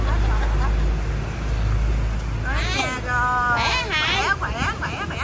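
Several people chatter over the low, steady rumble of an idling vehicle engine, which cuts out a little over two and a half seconds in. Right after, a high-pitched voice calls out with a rising and falling pitch.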